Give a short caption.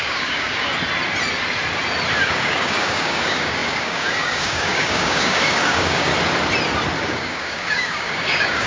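Ocean surf.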